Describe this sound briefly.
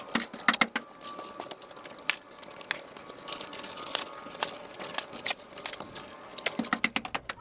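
Shovel digging and scraping into soil, with dirt pattering into a plastic five-gallon bucket.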